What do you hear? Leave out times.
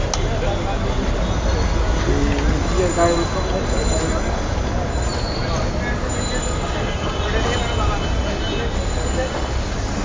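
Busy city street: a steady rumble of traffic with many short horn toots throughout, and indistinct voices of people nearby.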